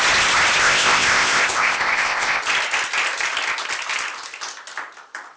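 A small audience applauding, loudest over the first couple of seconds, then thinning out and dying away near the end.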